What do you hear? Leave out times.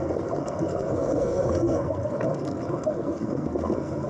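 Underwater ambience picked up by the diving camera.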